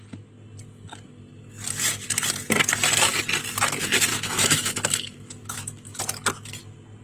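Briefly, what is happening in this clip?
Freezer frost being scraped off the frosted inner wall by hand and crunched in the mouth.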